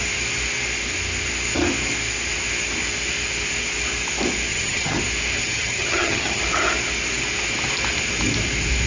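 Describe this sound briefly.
Steady hiss with a faint low hum, broken by a few faint brief sounds. The film's soundtrack is nearly silent.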